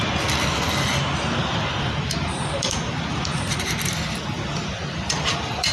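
A few sharp metal clicks from a band-type piston ring compressor as it is tightened around a piston and handled against the engine block: a quick pair about two and a half seconds in and the loudest single click near the end, over a steady low background hum.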